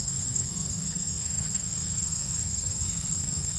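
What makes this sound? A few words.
insects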